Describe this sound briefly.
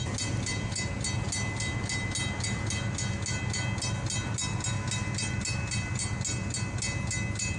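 Railroad crossing bell ringing with rapid, even strikes throughout, over a steady low rumble.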